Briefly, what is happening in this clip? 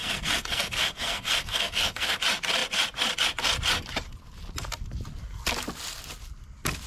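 Wooden frame saw cutting through a log in quick, even back-and-forth strokes.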